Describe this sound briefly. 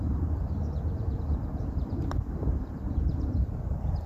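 Outdoor ambience.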